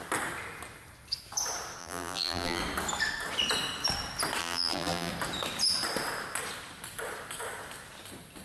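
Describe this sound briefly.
Table tennis ball being hit back and forth in a rally: quick sharp clicks of the plastic ball off the paddles and the table.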